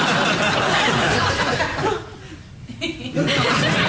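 Studio audience laughing. The laughter dies down about two seconds in, then breaks out again about a second later.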